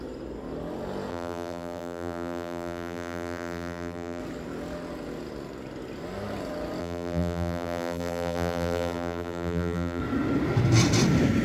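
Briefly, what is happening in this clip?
Steady rumble of vehicles with motor tones rising and falling.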